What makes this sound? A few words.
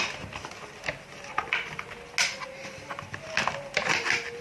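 handling noise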